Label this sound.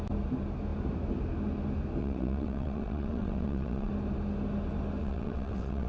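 tram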